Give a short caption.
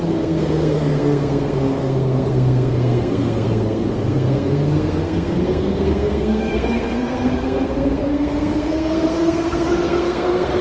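Electric traction motors of Soviet-style 81-717/714 metro cars whining over the rumble of wheels on rail.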